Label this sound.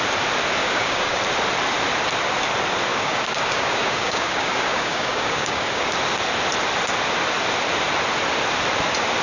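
ambient noise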